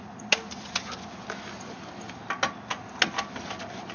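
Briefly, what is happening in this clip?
Milwaukee mid-torque cordless impact wrench hammering steadily on a front hub bearing bolt through an extension.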